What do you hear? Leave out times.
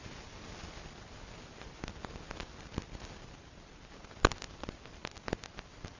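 A few sharp, scattered clicks over a steady faint hiss.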